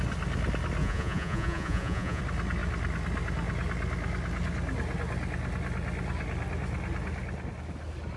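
Passenger boat's engine running steadily, a deep hum with a fast, even knocking beat, easing slightly near the end.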